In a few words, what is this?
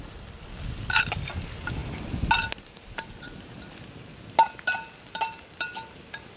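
metal clinks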